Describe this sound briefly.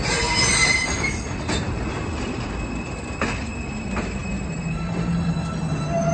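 R160 subway train cars rolling over the elevated track. The steel wheels rumble and squeal, and sharp clicks at the rail joints come further and further apart.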